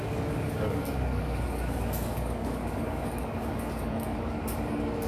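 Güleryüz Cobra GD-272LF city bus driving along, heard from inside the cabin at the front: a steady low engine and drivetrain rumble with a droning hum over road noise, and a few faint rattles.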